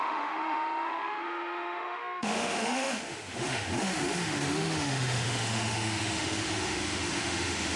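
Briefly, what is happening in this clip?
Single-seater hill-climb racing cars at full throttle.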